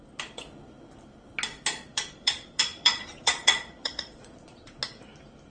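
A spoon clinking and scraping against a ceramic bowl of guacamole: a few lone clinks, then a quick run of about a dozen, roughly three a second, each with a short ring, and one last clink a little after five seconds.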